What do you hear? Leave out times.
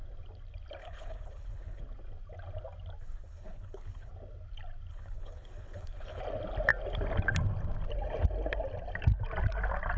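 Muffled water noise from a camera held just below the sea surface: a steady low rumble with swelling gurgles and scattered clicks and knocks as water moves around it.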